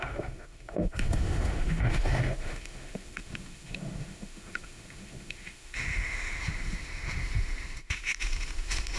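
Muffled underwater noise heard through a submerged camera as a gloved hand digs in a sandy seagrass bed and pulls out a razorfish shell: low rumbling with scattered clicks and knocks. About six seconds in it changes to the surface: water sloshing with wind on the microphone.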